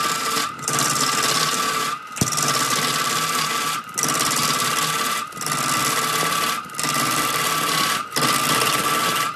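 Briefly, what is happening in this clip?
Wood lathe running with a steady whine while a hand-held gouge shaves a spinning log blank, making a continuous hissing scrape.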